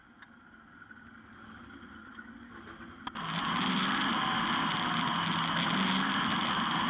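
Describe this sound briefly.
A 360 sprint car's V8 engine.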